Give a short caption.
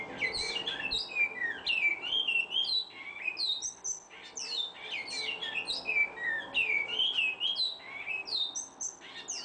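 Bicudo (great-billed seed-finch) singing.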